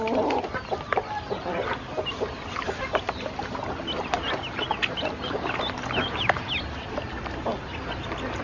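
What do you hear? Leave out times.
A flock of ducklings peeping, with many short high calls scattered throughout.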